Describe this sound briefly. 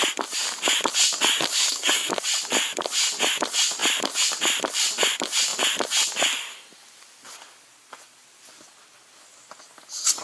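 Foot pump inflating a PVC inflatable rowing boat: quick, even whooshing pump strokes.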